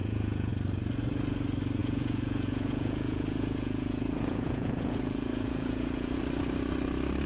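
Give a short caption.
Yamaha Raptor 700 ATV's single-cylinder four-stroke engine running under way.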